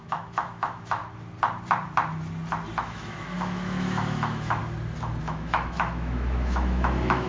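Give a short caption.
Kitchen knife shredding cabbage on a wooden cutting board.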